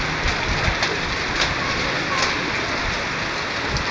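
Steady rain falling, an even hiss of drops, with a single knock just after the start.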